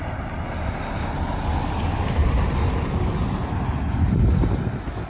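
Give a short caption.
A sedan driving past close by, its engine and tyre noise building, peaking mid-way and fading as it moves off, with wind buffeting the microphone.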